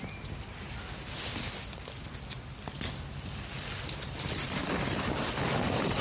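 Cherry tree leaves rustling and brushing against the camera as it is pushed into the foliage. The rustle builds over the last two seconds, after a faint stretch broken by one sharp click about two and a half seconds in.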